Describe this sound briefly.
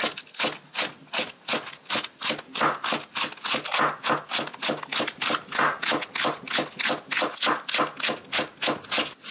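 Chef's knife chopping vegetables on a wooden cutting board.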